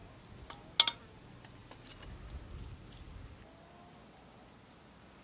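Metal parts of a car alternator being handled during disassembly: one sharp metallic clink about half a second in as the end housing and rotor come off the stator, then faint handling noise that dies away. A faint steady high tone runs underneath.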